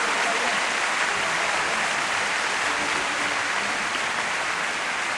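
A steady rushing hiss with no clear pitch, starting just after the picture opens and easing off slightly near the end.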